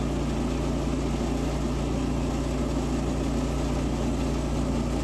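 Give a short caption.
Portable bandsaw sawmill's engine running steadily under load as its band blade saws along a log, cutting off a board.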